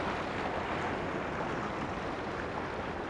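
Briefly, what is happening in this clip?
Sea waves washing against a rocky shore.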